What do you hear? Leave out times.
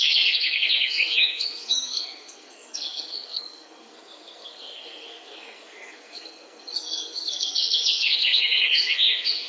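Songbird singing: several loud phrases of rapid trilled notes that drop in pitch as they go, separated by pauses with quieter chirps.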